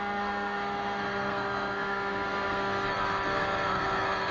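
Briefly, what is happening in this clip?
Stage6 Racing high-end kitted two-stroke scooter engine (Baotian Falcon 50R, about 23 hp) opened up to full throttle.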